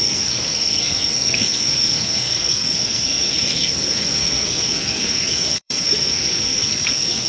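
Natural outdoor ambience: a steady, high insect drone with scattered faint bird chirps. The sound cuts out for a split second about five and a half seconds in.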